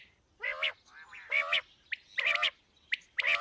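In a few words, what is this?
quail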